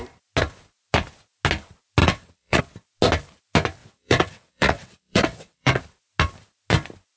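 Footsteps on solid metal at an even walking pace of about two steps a second, each step a sharp impact with a short ring-out.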